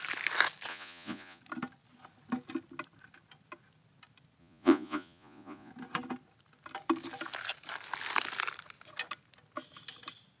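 Rustling, scraping and knocking as a gloved hand handles a small glass-sided insect cage on gravel: a burst of rustling about half a second in, a single sharp knock near the middle, and another longer burst of rustling later, with small clicks in between.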